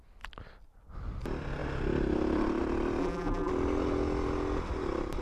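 KTM supermoto motorcycle engine heard from the rider's helmet: quiet and coasting with a few sharp clicks at first, then about one and a half seconds in it comes back on the throttle and runs steadily, with a brief dip about five seconds in.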